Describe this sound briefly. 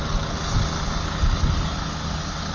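2004 Mercedes Sprinter 616 CDI's 2.7-litre turbo diesel idling steadily.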